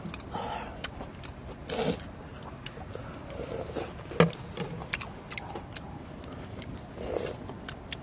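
Two people eating: chewing and lip smacking, with scattered sharp clicks of spoons and chopsticks against metal rice bowls and the pan. The loudest click comes about halfway through.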